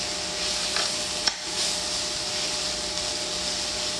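Chicken pieces sizzling in a hot stainless steel skillet as metal tongs turn them, with two light clicks of the tongs against the pan about one and one and a half seconds in.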